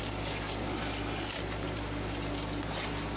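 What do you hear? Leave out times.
Fabric seat cover being handled, pressed and tucked into place.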